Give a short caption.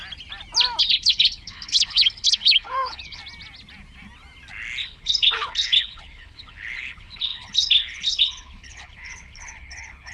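Wild birds calling.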